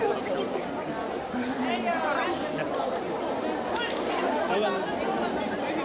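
Many overlapping voices of spectators talking at once: a steady crowd chatter.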